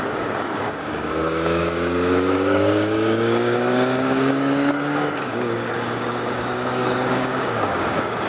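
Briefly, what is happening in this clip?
BMW motorcycle engine running under way with wind and road noise. Its note holds steady.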